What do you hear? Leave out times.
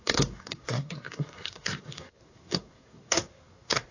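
Thick slime squeezed and kneaded by hand, giving a long run of sharp, irregular pops and clicks from trapped air.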